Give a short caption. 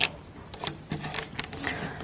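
Small plywood parts being pressed out of a laser-cut wooden kit board: scattered sharp clicks and snaps, irregular throughout, with light clatter of the freed wooden pieces set down on a cutting mat.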